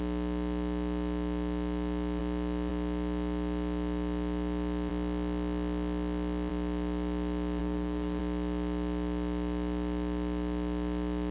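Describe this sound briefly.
Steady electrical mains hum with a stack of buzzing overtones, unchanging throughout; no sound from the stage performance comes through.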